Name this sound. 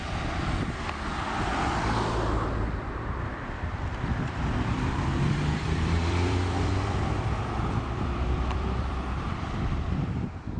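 car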